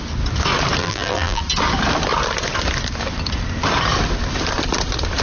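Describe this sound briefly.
Aluminium drink cans and plastic and glass bottles clinking and clattering as they are dropped one by one onto a heap of empty containers, with the crinkling of a plastic bag being handled.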